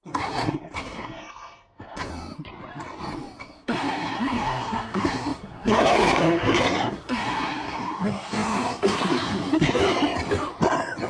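A person's loud, irregular non-speech vocal noises, starting abruptly about half a second in after silence.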